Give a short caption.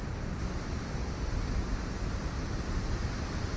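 Steady low rumble of distant motor traffic.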